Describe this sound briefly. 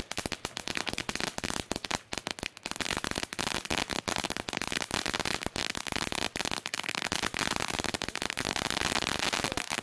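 "Laser Lights" cone fountain firework spraying sparks with a dense crackle.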